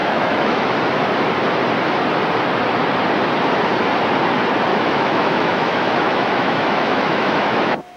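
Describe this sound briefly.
The Dan stream, a headwater of the Jordan River, rushing over rocks in white water.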